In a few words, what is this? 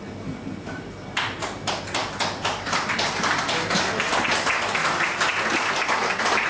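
applause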